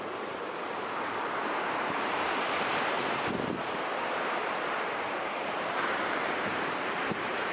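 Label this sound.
ocean surf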